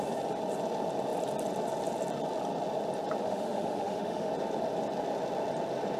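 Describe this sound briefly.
Steady, muffled sizzling and bubbling of a hot forged steel knife blade held in a quench tank.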